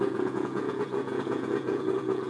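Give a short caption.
1995 Johnson 50 HP two-stroke outboard motor idling steadily.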